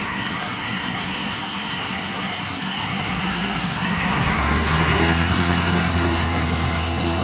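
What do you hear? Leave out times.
Ford pickup truck's engine running as it backs up through mud.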